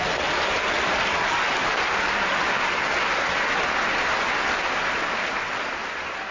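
An audience applauding, steady at first and then fading out over the last three seconds.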